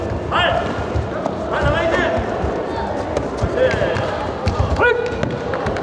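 Taekwondo sparring bout: short, sharp shouts that rise and fall in pitch, every second or two, among scattered thuds of kicks and feet on the mat.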